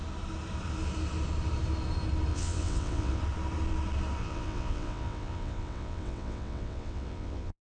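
Several diesel-electric freight locomotives passing at close range: a steady deep engine and wheel rumble, with a brief hiss about two and a half seconds in. The sound cuts off abruptly near the end.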